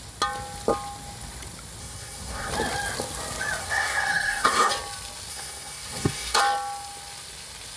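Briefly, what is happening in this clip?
Metal spatula knocking and scraping against a metal wok, each knock ringing briefly, over steady sizzling as genjer (yellow velvetleaf) is stir-fried in chilli-spice paste.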